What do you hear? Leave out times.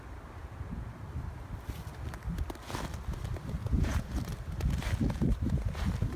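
Footsteps crunching through several inches of fresh, untrodden snow, a steady walking rhythm of soft crunches.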